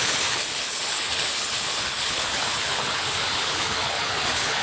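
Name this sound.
street ambience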